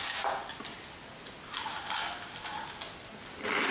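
Wooden spoon clicking and scraping against a ceramic bowl in the first second, then faint chewing of a mouthful near the end.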